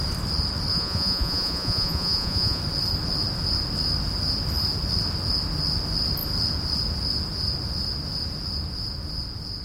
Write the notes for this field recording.
in front of former stables, night ambience, crickets echoing in the empty building, clicks of bats, (SD702, NT1A AB)